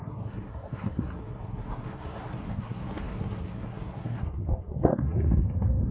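Wind buffeting the microphone over water splashing and swishing along a kayak's hull as a small paddle dips beside it, with a brief thump about five seconds in. The wind rumble grows louder near the end.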